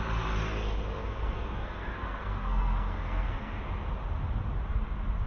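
Town street traffic: a motor vehicle's engine rumbling close by, with a vehicle passing that swells about half a second in and then fades.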